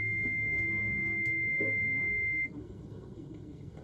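Boat engine instrument panel's alarm buzzer sounding one steady high-pitched tone, which cuts off suddenly about two and a half seconds in, over a faint low hum.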